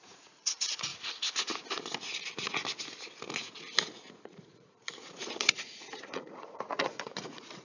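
Sheets of printed paper rustling and crackling as they are handled and turned to the next page, starting just under a second in, with irregular sharp crinkles.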